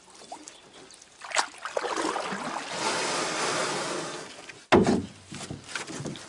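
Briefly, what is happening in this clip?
River water sloshing and lapping in irregular swells.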